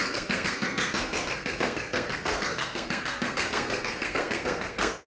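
Tap shoes' metal taps striking a wooden floor in a fast, even run of taps: a quintuple Irish step danced over and over. The tapping cuts off abruptly about five seconds in.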